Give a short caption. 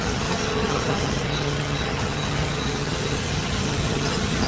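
Mason bees buzzing as they fly around their nesting tubes, a steady hum that runs on without a break.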